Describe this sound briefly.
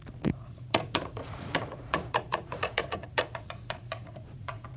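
Quick runs of small plastic taps and clicks as toy figures and pieces are handled on a plastic dollhouse floor.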